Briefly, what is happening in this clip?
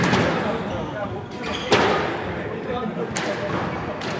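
Squash rally.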